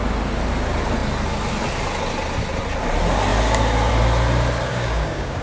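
Motor vehicle on the street: a low engine rumble swells from about halfway through and eases near the end, over steady traffic noise.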